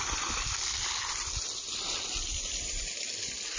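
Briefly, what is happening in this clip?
Water spraying from a garden hose onto wet soil around saplings, a steady hiss.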